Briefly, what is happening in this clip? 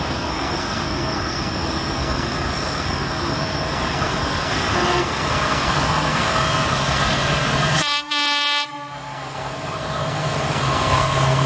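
An EMD diesel locomotive hauling a passenger train along the track, with horn sounding.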